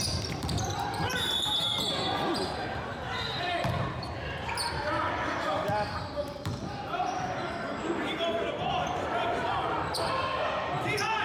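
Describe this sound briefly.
Basketball bounces and indistinct voices echoing in a large gymnasium.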